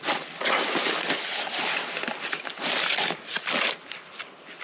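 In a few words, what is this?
crinkling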